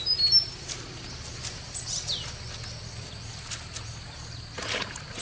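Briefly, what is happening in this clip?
Bird calls.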